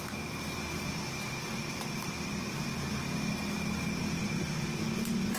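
Steady low mechanical hum, with a few sharp clicks about five seconds in.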